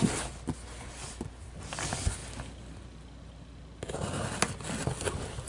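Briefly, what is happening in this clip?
Scissors cutting and scraping along packing tape on a cardboard shipping box.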